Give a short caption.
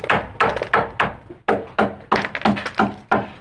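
Rapid, regular knocking.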